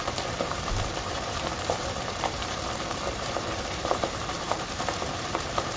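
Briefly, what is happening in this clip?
Thick homemade toffee mixture bubbling and sizzling in a stainless-steel saucepan, a steady hiss with scattered small pops of bursting bubbles.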